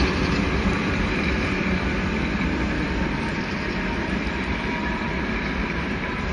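Electric locomotive-hauled passenger train running away down the line, its steady rumble slowly fading.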